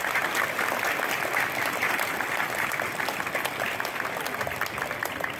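Large crowd of schoolchildren applauding: dense, steady clapping that cuts off suddenly at the end.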